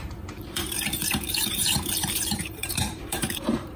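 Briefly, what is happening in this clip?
A metal spoon clinking and scraping against a glass bowl while a lemon-oil dressing is mixed and tossed through shredded carrots.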